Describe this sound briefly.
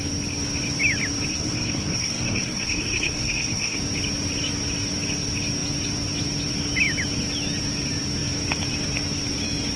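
Insects and crickets calling steadily, a high even drone over a fast chirping pulse, with a bird giving a few short falling calls now and then.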